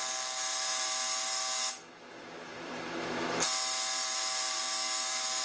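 Coil tattoo machine buzzing steadily, switched on and off by a hand waved over a motion-sensor switch. It starts with a click just after the beginning, stops about two seconds later, then starts again about halfway through and keeps running to the end.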